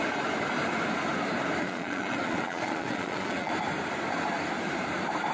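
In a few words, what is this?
passenger train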